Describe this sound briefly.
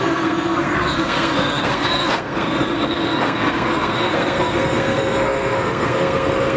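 Track-maintenance work train running past.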